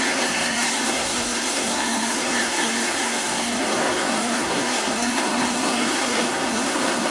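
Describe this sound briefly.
A few light knocks of glass being handled.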